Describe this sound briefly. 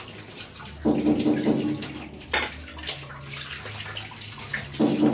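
Water from a kitchen tap splashing into a sink while plates are washed, in two spells.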